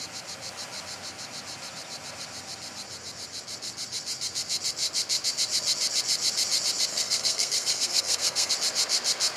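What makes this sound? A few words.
trill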